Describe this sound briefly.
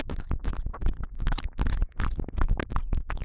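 Wet mouth sounds pressed up close to a binaural microphone's ear, 'ear eating': fast tongue clicks, lip smacks and licking crackles with a deep rumble underneath.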